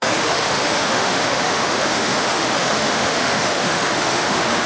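Loud, steady rush of a muddy floodwater torrent surging and churning along a flooded street. The sound drops out for a split second just after the start.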